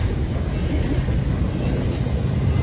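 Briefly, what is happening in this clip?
Double-stack intermodal freight train rolling past, steel wheels clattering on the rails.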